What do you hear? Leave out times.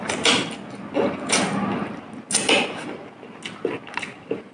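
Close-miked eating sounds: chewing and mouth smacks, with soft squishes and clicks as fingers mix rice and fish curry on a plate.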